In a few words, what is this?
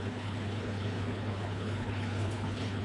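knife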